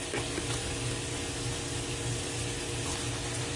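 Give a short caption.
Oil sizzling steadily in a frying pan of breaded zucchini fries.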